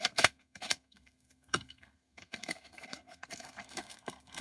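Utility knife slitting the cellophane wrap on a trading card box: a few sharp clicks and scrapes in the first two seconds, then a steady rustle of plastic wrap and card packs being handled.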